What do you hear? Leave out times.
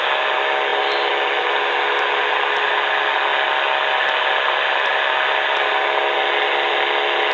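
Steady in-flight drone of the Revo trike's engine and pusher propeller in cruise: a set of even, unbroken tones.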